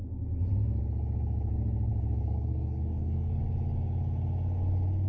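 Pontiac Firebird's engine running through a turn, heard from inside the cabin. The engine note dips briefly, picks up again about half a second in, then holds steady.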